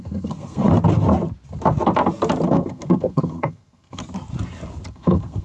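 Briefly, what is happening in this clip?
Nylon fishing hand line being hauled in hand over hand, rubbing and rustling with handling knocks, in irregular bursts.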